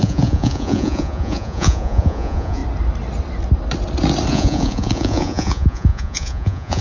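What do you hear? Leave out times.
Utility knife slitting packing tape along the seam of a cardboard box.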